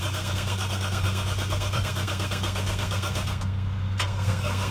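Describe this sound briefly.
A vehicle engine idling steadily.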